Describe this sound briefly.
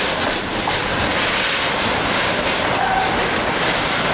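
2TE116 diesel locomotive sounding its horn in two long steady blasts.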